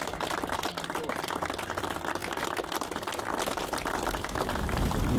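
A small crowd applauding with dense hand clapping that thins out near the end.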